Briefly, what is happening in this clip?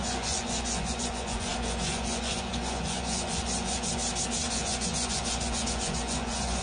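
Chalk pastel stick scratching and rubbing across paper in rapid back-and-forth strokes, laying down a base coat of colour.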